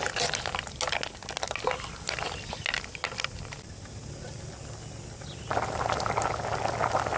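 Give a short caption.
A pot of soup boiling hard over a wood fire, bubbling steadily.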